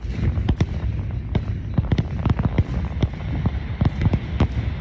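Aerial fireworks display: shells bursting in quick, irregular succession, several sharp bangs a second over a steady low rumble.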